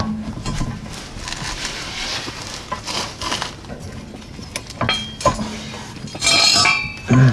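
Metal brake parts clinking and rattling as a brake caliper with its pads is handled and fitted, in scattered light clicks, with a louder clatter about six and a half seconds in.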